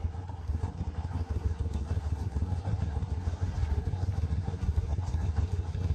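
Go Devil surface-drive mud motor running steadily at low speed, a constant low engine drone.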